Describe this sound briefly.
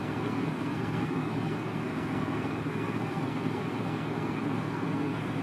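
Diesel engine of a yard spotter truck idling steadily, running the hydraulics that tip up an end dump trailer's box.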